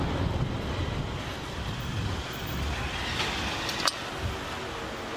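Steady low rumbling background noise, with one sharp knock about three and a half seconds in.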